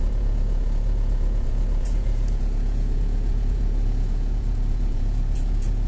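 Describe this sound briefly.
Engine of a LiAZ 5292 city bus idling, heard from inside the passenger cabin as a steady low hum.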